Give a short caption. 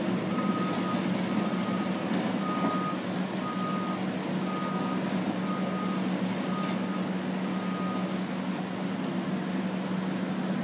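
Backup alarm of heavy earthmoving equipment (bulldozers and a loader) beeping over and over, over the steady drone of diesel engines.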